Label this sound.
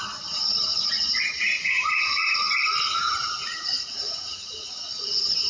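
birds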